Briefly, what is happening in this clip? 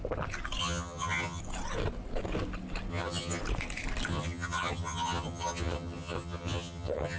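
Close-up ice eating: slushy ice frozen in a plastic water bottle being bitten, crunched and sucked on, with dense wet crackling and scraping.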